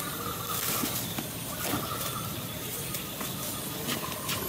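Hand tools digging into damp clay soil: a handful of separate chopping strikes and scrapes, the two clearest about one and two seconds in.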